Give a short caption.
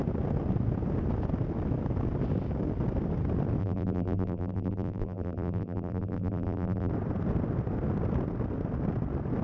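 Wind buffeting the microphone of a camera mounted on the outside of a moving car, over the steady noise of the car's tyres on the road.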